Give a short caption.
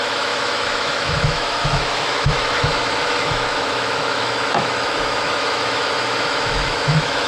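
Steady hum and hiss of shop background noise.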